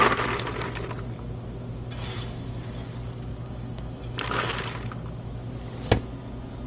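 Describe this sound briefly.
Popcorn poured from a scoop into a paper tub: several rustling pours.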